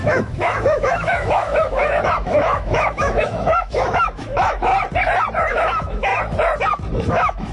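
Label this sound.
dog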